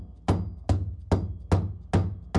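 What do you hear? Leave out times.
Rubber mallet tapping repeatedly on a part held against an open Simson two-stroke engine crankcase, driving it into place. It starts with a few spaced knocks.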